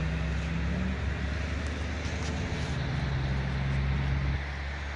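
Steady low rumble of outdoor street traffic, with a low engine-like hum running under it.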